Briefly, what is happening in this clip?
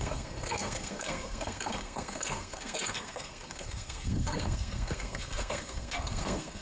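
Wooden bullock cart rolling along under load, its spoked wooden wheels and wooden frame rattling and knocking irregularly over a low rumble.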